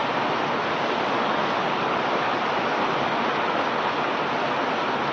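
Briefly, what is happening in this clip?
Fast-flowing floodwater rushing through a flooded street: a steady, even rush of water.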